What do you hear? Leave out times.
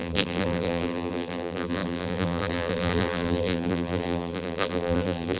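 Longboard wheels rolling on rough, cracked asphalt: a continuous rumble with frequent small clicks, and wind on the microphone.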